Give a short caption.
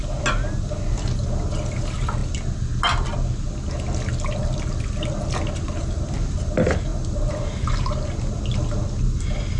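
Dishes being washed by hand in a plastic basin of water: water splashing and dripping as a small metal bowl is rinsed, with a few sharp clinks of metal, three of them louder than the rest.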